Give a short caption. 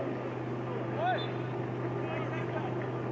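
Indistinct distant shouts and calls from soccer players across an open field.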